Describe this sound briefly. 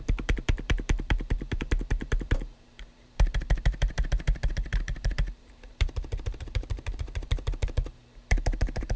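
Rapid typing on a GAS67 mechanical keyboard modded to be quiet, with Gazzew Bobagum silent switches, o-ringed Timeless Violet PBT keycaps, cork tiles and an IXPE switch sheet: muted, low keystrokes.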